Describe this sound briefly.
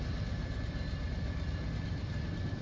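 Norfolk Southern diesel freight locomotive passing close by, its engine rumbling steadily.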